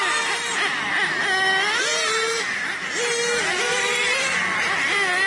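Novarossi REX nitro engine in an XRAY NT1 1/10 touring car running at high revs with a high-pitched whine, its pitch climbing as the car accelerates and falling back as it lifts for the corners, several times over. The engine is freshly broken in and being fine-tuned.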